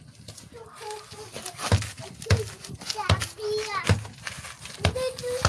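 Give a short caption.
A toddler's high-pitched babbling and wordless vocalising, in short calls throughout, with frequent short knocks and thumps mixed in.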